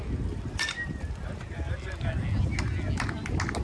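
A baseball bat hits a pitched ball about a second in: one sharp crack with a brief ring after it. Scattered hand clapping from spectators starts near the end.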